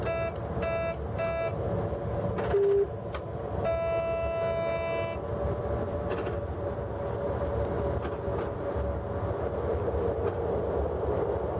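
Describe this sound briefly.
Cab of a DB Class 103 electric locomotive running at speed, with a steady loud running noise.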